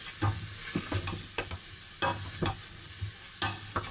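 Diced carrot, celery and onion sautéing gently in a little olive oil in a stainless steel pot, with a steady light sizzle. A wooden spoon stirs them and scrapes and knocks against the pot at irregular moments.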